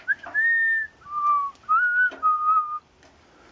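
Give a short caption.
A person whistling a tune.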